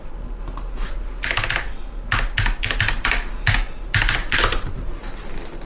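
Typing on a computer keyboard: a run of quick, irregular keystrokes coming in short clusters.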